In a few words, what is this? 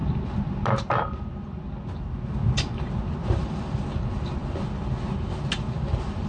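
glass bowl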